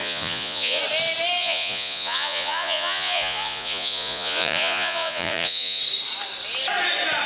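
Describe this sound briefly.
Basketball game in an indoor sports hall: a basketball bouncing on the court amid the continual voices of players and spectators, echoing in the large hall.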